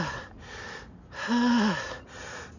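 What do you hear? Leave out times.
A person breathing hard from exertion.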